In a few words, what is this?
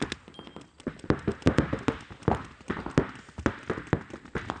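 paintball marker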